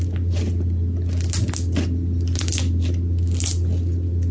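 Crunchy slime with small beads mixed through it being squeezed and pressed by hand, giving clusters of crackles and pops about once a second. A steady low hum runs underneath.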